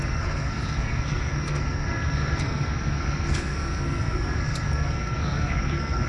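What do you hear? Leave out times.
A steady low hum runs throughout.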